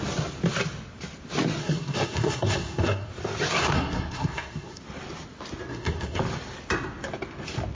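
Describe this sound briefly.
Objects being handled at close range: irregular knocks, clicks and rustling.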